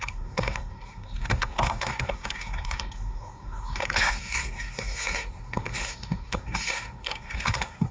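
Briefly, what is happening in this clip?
Typing on a computer keyboard: irregular keystrokes at an uneven pace, a few taps louder than the rest.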